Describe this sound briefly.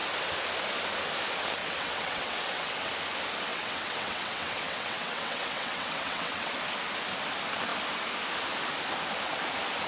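Rocky stream rushing over and between boulders: a steady rush of water.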